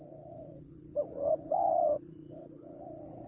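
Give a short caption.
Spotted dove (tekukur) cooing.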